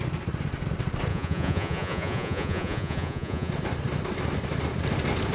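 Tillotson 212 single-cylinder four-stroke engines on a three-engine mini bike, running steadily.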